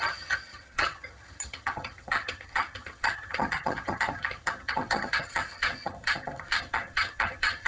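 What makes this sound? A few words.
screwdriver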